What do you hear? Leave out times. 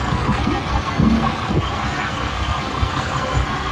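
Truck engine running steadily, driving the hydraulics of the truck-mounted crane as it lifts a light pole.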